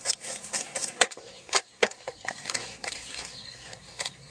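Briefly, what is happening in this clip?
Sharp clicks and scrapes of spoons scraping the scales off a large fish.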